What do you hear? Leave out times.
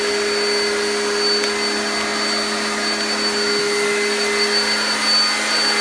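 Oreck XL upright vacuum cleaner running on carpet with a steady motor whine.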